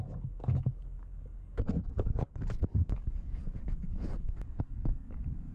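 Handling noise on a camera's microphone: irregular knocks, rubs and scrapes over a low rumble.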